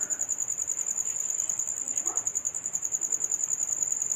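A cricket trilling steadily in the background, a high, even, rapidly pulsing chirp that does not let up.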